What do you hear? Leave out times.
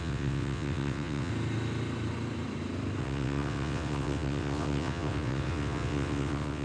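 Honda CL500's 471 cc parallel-twin engine, fitted with an aftermarket Arrow exhaust, running under way, its pitch climbing and dropping back several times.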